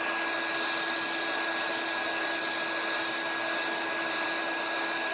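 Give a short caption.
Electric heat gun with a conical nozzle running steadily, a rush of blown air with a constant low hum and a thin high whine, as it scorches Torch Paste on a wooden board.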